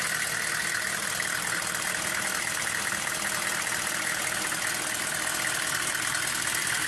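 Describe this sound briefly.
1997 GMC Sierra 3500's 6.5-litre V8 turbo diesel idling steadily.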